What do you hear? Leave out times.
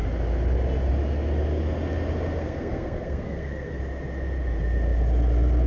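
Slow, jammed road traffic heard from among the vehicles.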